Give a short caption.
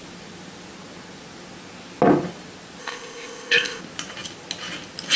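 A bottle set down on a tabletop with one sharp knock.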